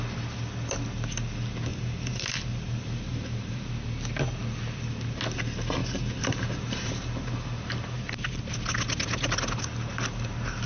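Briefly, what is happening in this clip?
Scattered sharp clicks and short scrapes of a precision screwdriver and fingers working the small plastic housing of an old webcam as it is unscrewed and pulled apart, with a quick run of ticks a little before the midpoint. A steady low hum sits underneath.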